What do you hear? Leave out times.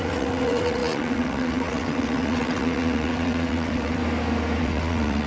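JCB tracked excavator's diesel engine running steadily at a constant pitch while the bucket digs into a rocky bank, with a few short knocks.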